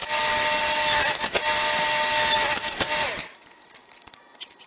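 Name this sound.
drill press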